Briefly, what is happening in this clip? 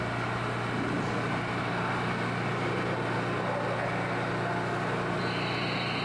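New York City subway train standing in the station with its equipment running, giving a steady low hum.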